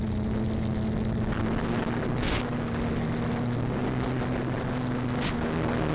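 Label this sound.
drone motor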